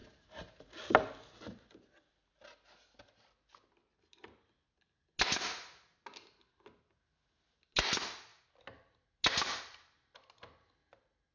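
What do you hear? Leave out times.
Pneumatic nailer firing 3/4-inch nails into 1/4-inch plywood panels.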